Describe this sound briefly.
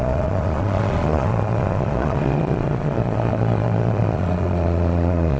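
Yamaha XSR700's 689 cc parallel-twin engine and exhaust under way, the revs climbing and dropping back step by step through the gear changes. Heard from a lavalier mic in the rider's back pocket.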